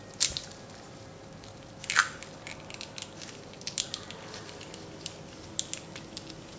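Lychee rinds cracking and crackling as they are peeled by hand: a few sharp cracks, the loudest about half a second and two seconds in, with lighter clicks and crackles between.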